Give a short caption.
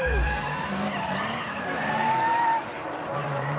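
Drift cars on a racetrack: engines revving up and down and tires squealing as they slide, several wavering pitches overlapping.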